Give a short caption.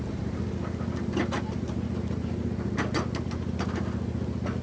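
Miniature ride-on train running along its track: a steady low drive hum with irregular clicks and clacks from the moving cars.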